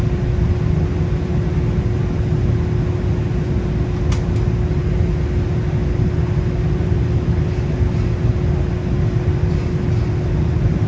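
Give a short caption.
Nagasaki Electric Tramway streetcar heard from on board: a steady low rumble with a constant hum at one pitch, and a few faint clicks.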